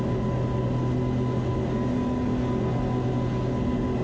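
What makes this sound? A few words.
outboard motor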